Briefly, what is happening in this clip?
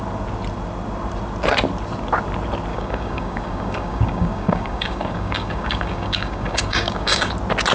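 Close-miked eating sounds of pounded yam and egusi soup taken by hand: irregular chewing smacks and mouth clicks over a steady low hum.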